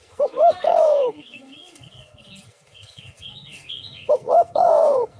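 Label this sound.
dove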